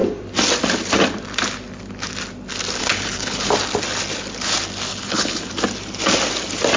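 Clear plastic bag crinkling and rustling as it is handled and pulled off a small kitchen appliance, with irregular crackles throughout.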